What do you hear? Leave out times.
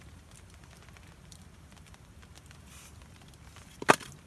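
Small campfire crackling faintly.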